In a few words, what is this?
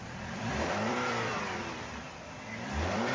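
car engine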